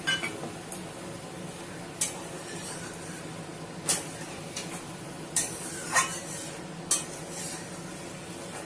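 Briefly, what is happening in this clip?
A flat metal spatula scraping and clinking against an aluminium kadai as a thin curd gravy is stirred, giving scattered sharp clinks over a steady background hum.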